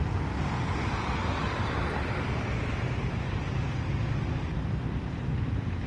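Freight train cars rolling past: a steady rumble of wheels on rail, mixed with the noise of road traffic.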